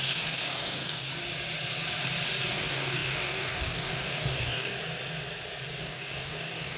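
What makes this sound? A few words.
water tap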